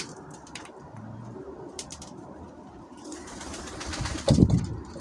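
Domestic pigeons in a loft, faint low cooing with a few light clicks. Near the end comes a louder, low pulsing rumble.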